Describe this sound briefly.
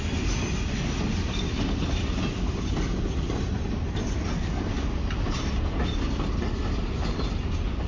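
Freight train cars rolling past close by, with a steady low rumble and wheels clicking over the rail joints.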